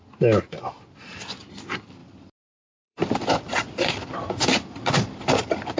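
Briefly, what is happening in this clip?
Cardboard box handled and its inner box slid out of a snug sleeve: a few faint rustles.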